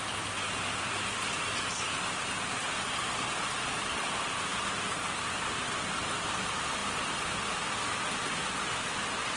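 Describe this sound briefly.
Several Hornby 00 gauge model trains running at once: a steady, even rolling noise of small wheels on the rails and little electric motors.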